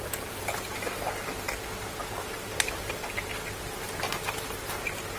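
Close-up eating sounds: small wet clicks and smacks of a mouth chewing, with sticky handling of saucy curried pork by hand, over a faint steady hum.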